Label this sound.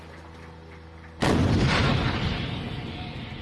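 howitzer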